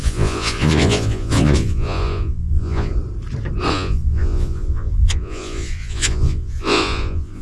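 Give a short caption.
Irregular knocks, clicks and light metallic jangling of fishing tackle and a freshly landed fish being handled, as the catch is dealt with and the lure is swapped.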